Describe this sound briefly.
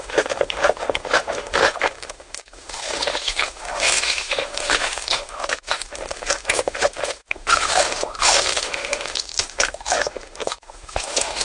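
Close-miked ASMR eating: crunchy bites and chewing of crisp food, a dense run of crackly crunches that breaks off abruptly several times.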